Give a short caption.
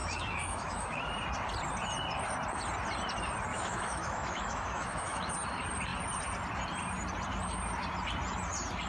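Many small birds chirping and twittering in quick, short calls over a steady low rumble.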